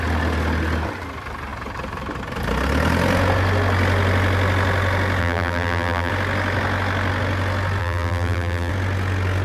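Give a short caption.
Diesel engine of a 2001 JCB 520 telehandler running with a steady low hum as the machine is driven around.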